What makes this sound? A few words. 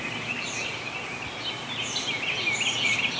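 bird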